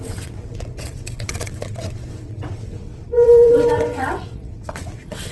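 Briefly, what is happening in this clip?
Store ambience.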